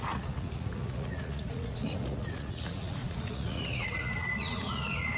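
Thin, high whistled animal calls that glide downward; the longest comes about four seconds in, falling and then holding one pitch for over a second. Under them is a low rumble with a few sharp clicks and rustles.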